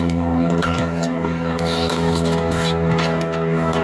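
Pickleball rally: a series of sharp pops as the plastic ball is struck by paddles and bounces on the hard court, the loudest a little under a second in. A steady low hum runs underneath.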